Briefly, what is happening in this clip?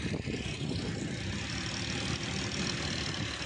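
Diesel farm tractor engine running steadily under load, driving a rotary tiller through the field soil.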